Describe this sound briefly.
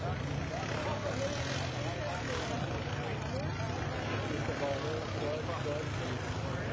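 ATV engine revving and labouring as the quad churns through a mud pit, its note rising and falling. Spectators talk over it throughout.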